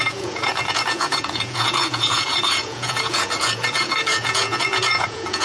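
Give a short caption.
Metal hand tool scraping packed casting sand off a freshly cast aluminum part: a quick run of rasping strokes.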